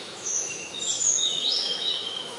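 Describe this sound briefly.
Tropical forest ambience.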